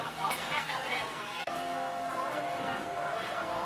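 Background chatter of voices at a street-food stall; after an abrupt cut about one and a half seconds in, a steady droning tone runs under the voices.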